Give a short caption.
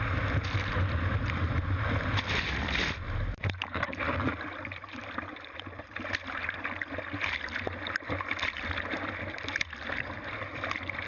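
Whitewater rushing and splashing over a surfboard-mounted GoPro, with wind buffeting the camera's microphone, as the board rides through broken surf.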